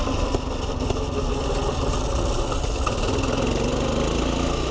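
Small pit bike engine running steadily while the bike is ridden along, with a constant low rumble underneath.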